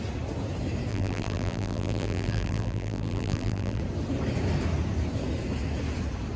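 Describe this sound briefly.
Double-stack intermodal container train's loaded well cars rolling past at close range: a steady, loud rumble of steel wheels on rail.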